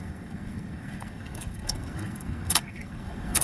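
A few sharp metallic clicks and light rattles from a cordless drill being handled against a sheet-metal chimney tray, with the sharpest clicks about two and a half and three and a half seconds in.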